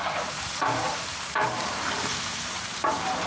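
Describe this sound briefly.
Italian sausage patties, onions and bell peppers sizzling steadily on a Blackstone flat-top griddle, with about seven sharp metallic clinks and scrapes of a spatula against the steel cooktop as the food is pushed together.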